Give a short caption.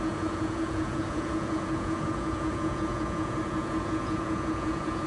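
Steady mechanical hum of machinery at a water softener's brine tank, a constant low tone with a slight even pulse.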